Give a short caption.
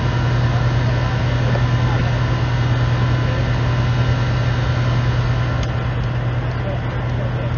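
Steady low hum of an idling vehicle engine.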